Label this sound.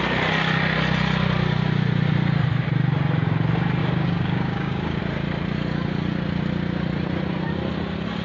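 motorcycle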